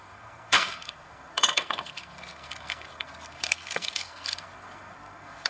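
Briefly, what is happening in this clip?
Brittle plastic casing of a sealed lead-acid battery cracking and snapping as it is broken apart by hand, with crunching of loose debris.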